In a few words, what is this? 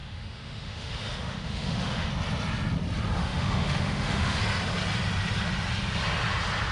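jet engine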